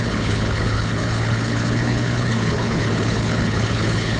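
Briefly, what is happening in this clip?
Champ kart's single-cylinder Briggs & Stratton Animal engine running at a steady speed with an even, unchanging pitch, heard onboard on a dirt track.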